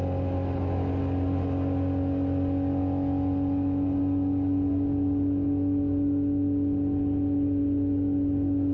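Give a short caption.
Holden HQ race car's 202 straight-six engine held at steady high revs at full throttle, heard from inside the car.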